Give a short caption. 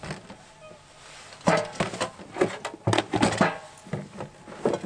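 Dog sled gear being handled and dug out of the sled bag: rustling, clicks and knocks.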